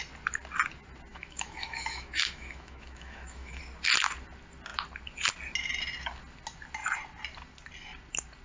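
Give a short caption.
Baby sulcata tortoises biting and crunching dry green food pellets: irregular sharp crunches and clicks, in clusters of several at a time.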